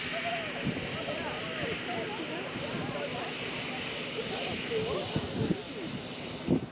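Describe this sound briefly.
Small radio-controlled model airplane's motor and propeller, a steady hum from overhead.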